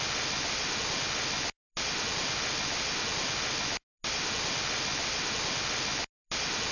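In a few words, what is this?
static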